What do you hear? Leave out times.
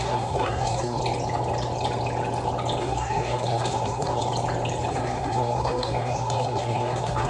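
Aquarium water bubbling and trickling steadily from air bubbles and filter flow, with scattered small drips and a steady low hum underneath.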